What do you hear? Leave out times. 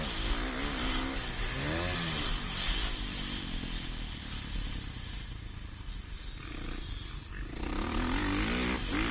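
Motocross dirt bike engine revving up and falling back again and again as the rider works the throttle and gears around the track, with a steady rush of wind noise.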